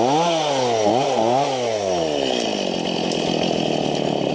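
Gasoline two-stroke chainsaw revving up and down in several quick blips, then dropping back to idle about two and a half seconds in.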